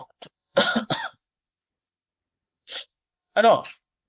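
A person coughing twice in quick succession about a second in, two short, loud coughs.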